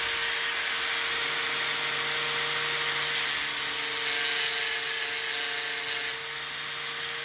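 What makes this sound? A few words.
angle grinder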